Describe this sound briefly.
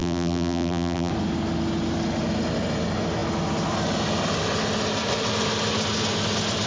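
New Holland TC5.30 combine harvester running its threshing works: the threshing drum, belts and pulleys turning over a steady engine drone with a constant hum, in a test run of the thresher.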